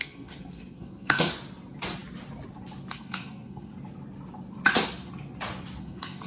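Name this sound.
toy gun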